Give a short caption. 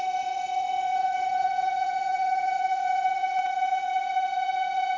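Federal Signal 2001-130 rotating electromechanical outdoor warning siren sounding a loud, steady single tone held at full pitch.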